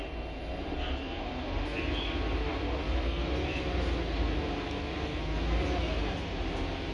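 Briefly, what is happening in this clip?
Volvo B8RLE single-deck bus heard from inside the cabin while driving: its 7.7-litre six-cylinder diesel and drivetrain give a steady low rumble, with whines that rise and fall as the bus speeds up and slows.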